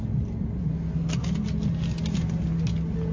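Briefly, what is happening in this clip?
Car engine running, heard from inside the cabin as a steady low hum that shifts slightly in pitch.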